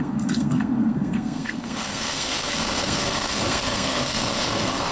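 A few faint clicks and crunches of someone eating, then from about two seconds in a steady soft hiss.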